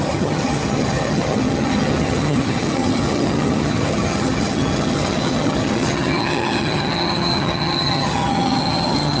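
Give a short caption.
JR West 223 series electric train pulling into the platform and slowing to a stop.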